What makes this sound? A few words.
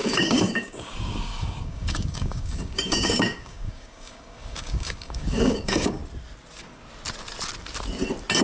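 bricks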